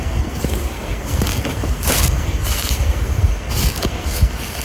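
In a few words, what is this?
footsteps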